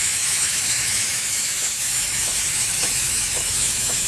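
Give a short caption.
Raw chicken pieces sizzling in hot margarine with sautéed garlic and onion in a pot.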